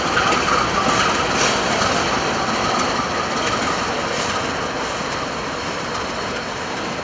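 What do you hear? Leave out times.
Canadian Pacific double-stack container train rolling past, with a steady rumble of wheels on rail.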